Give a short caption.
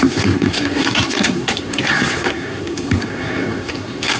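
Small irregular clicks and snaps of pliers working at the clear plastic bottom of a bucket, pinching and pulling off leftover plastic bits around freshly made drainage holes.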